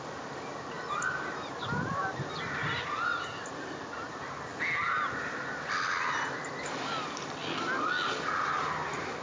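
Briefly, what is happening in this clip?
A flock of birds calling.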